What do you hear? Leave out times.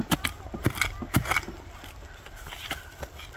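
Machete chopping into the earth around a bamboo shoot to dig it out.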